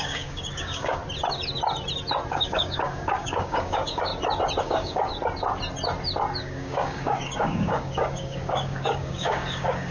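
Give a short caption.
Mother hen clucking in a steady run of short clucks while her newly hatched chicks peep continuously in high, quick falling notes.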